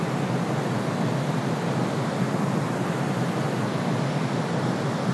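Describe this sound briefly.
Brown noise mixed with white noise: a steady, unbroken hiss, heaviest in the low range.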